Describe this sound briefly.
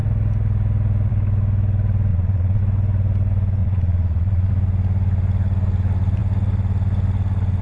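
Engine of a motor vehicle running steadily at a low, even speed while travelling alongside the riders, with road and wind noise.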